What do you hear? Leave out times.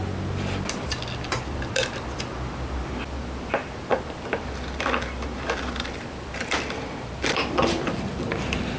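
Hand tools on a bicycle crank: irregular metal clinks, clicks and scrapes as a hex key undoes the crank bolt and a crank puller is threaded in and turned to pull the crank arm off a Bosch mid-drive motor's spindle.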